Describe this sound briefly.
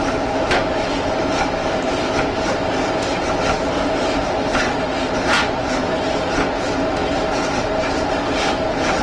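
Drain inspection camera's push cable being fed down a roof drain stack: a steady hum with frequent clicks and rattles as the camera head and cable knock along the pipe.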